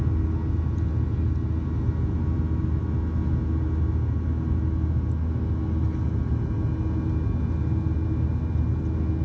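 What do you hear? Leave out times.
Inside the cabin of a Boeing 737-800 climbing after takeoff: its CFM56-7B27E turbofan engines run steadily, a deep, even rumble with faint steady whining tones above it.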